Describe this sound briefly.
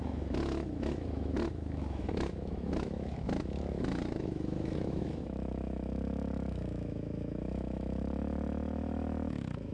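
Yamaha Raptor 700R's single-cylinder four-stroke engine, with an aftermarket exhaust, running under way on a dirt trail, its pitch rising and falling with the throttle.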